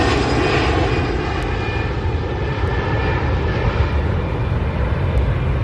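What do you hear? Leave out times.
Jet airliner taking off and climbing away.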